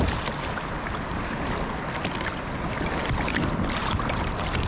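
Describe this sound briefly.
Kayak paddle strokes splashing and water sloshing against a fishing kayak's hull, under a steady rush of wind and chop.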